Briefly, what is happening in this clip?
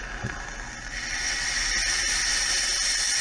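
Long draw on an OBS Engine RTA atomizer with a single coil fired at 30 watts: a steady hiss of air pulled through the airflow and the coil sizzling.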